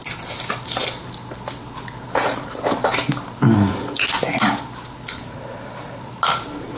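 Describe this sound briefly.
Blue crab claw shells being cracked and picked apart by hand, with wet chewing of the crab meat: scattered crackles and smacks.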